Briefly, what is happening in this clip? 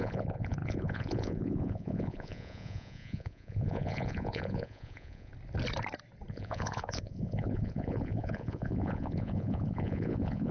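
Seawater sloshing and gurgling over the microphone as it bobs at the surface and dips under, in loud, uneven surges.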